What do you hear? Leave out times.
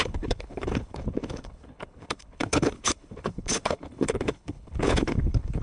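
Tin snips cutting out sections of a sheet-steel rain head: an irregular run of sharp metallic snips and clicks, mixed with the thin metal box being handled and rattling.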